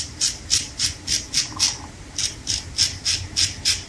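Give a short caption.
Tatara Nodachi double-edge safety razor cutting stubble in short, quick strokes.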